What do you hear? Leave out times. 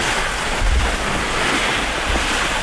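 Steady rushing wind noise.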